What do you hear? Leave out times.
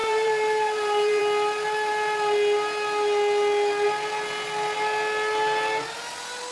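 Handheld electric plunge router running continuously as it cuts across an epoxy-and-wood tabletop.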